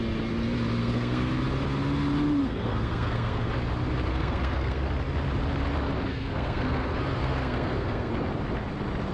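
Bajaj Pulsar 180F's single-cylinder engine running under way as the motorcycle is ridden. Its pitch rises a little, then drops about two and a half seconds in and holds steady. Heavy wind rush on the microphone is mixed in.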